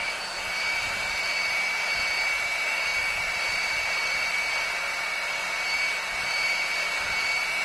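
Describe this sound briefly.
Heat gun blowing hot air steadily, its fan motor giving a high whine over the rush of air, while it shrinks non-slip heat shrink tubing onto a handle.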